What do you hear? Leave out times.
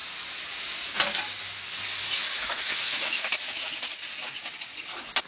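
Chopped onions and tomatoes sizzling in hot oil in a kadai while a metal spatula stirs them, a steady hiss.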